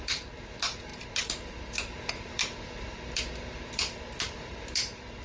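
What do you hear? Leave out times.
Flintknapping.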